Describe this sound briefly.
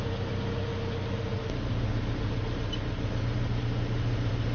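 Toyota car engine idling steadily as a low hum from inside the cabin.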